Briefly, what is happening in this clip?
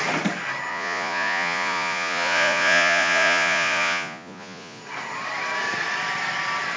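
Electric motor and gearbox of an RC Land Rover Defender 110 scale model whining as it drives, towing a boat trailer.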